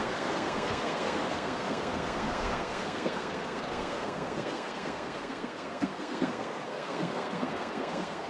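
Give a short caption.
Rushing white water of a shallow, rocky river rapid close around a kayak.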